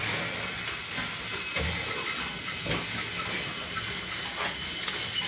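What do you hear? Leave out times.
Cow being milked by hand, thin jets of milk hissing steadily into a bucket, with a few small knocks.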